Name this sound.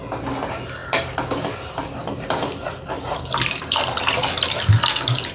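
pouring water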